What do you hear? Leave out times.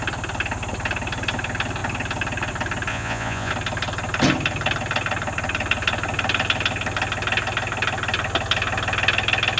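Compact tractor's engine running steadily as its front-end loader lifts and sets down a heavy log.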